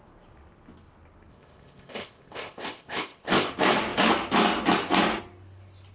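Hammer blows on a wooden board at the bottom of a door: about a dozen sharp strikes that start light and build into quick, loud blows about three a second, then stop.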